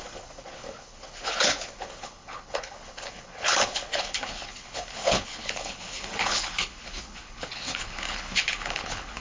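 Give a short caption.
Cardboard keyboard box being opened by hand: the lid and flaps slide and scrape.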